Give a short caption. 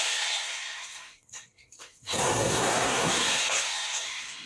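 Corded electric hammer drill chiselling into a tiled masonry wall, run in two bursts.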